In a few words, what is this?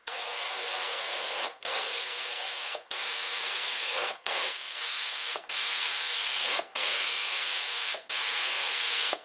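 spray gun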